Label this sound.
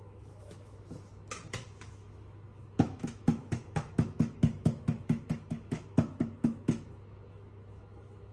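cake tin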